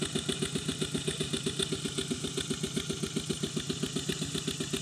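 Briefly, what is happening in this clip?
Two-wheel walk-behind tractor's single-cylinder diesel engine running steadily with a fast, even chugging as it pulls a tiller through the field, growing slightly fainter as it moves away.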